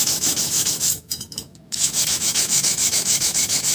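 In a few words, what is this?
sandpaper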